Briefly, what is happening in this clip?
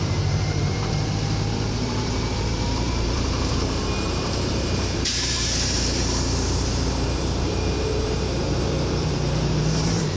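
Inside a 1996 Nova Bus RTS transit bus: the engine and drivetrain run loudly, with a whine that climbs as the bus pulls away.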